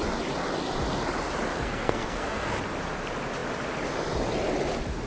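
Creek water running over rocks, a steady rush.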